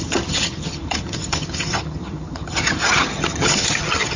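Paper banknotes rustling in the hands and being slid into a clear plastic binder pocket, with small scattered crinkles and clicks, busier about three seconds in.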